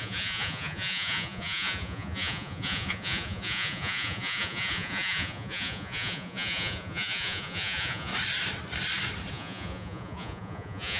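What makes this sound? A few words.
broom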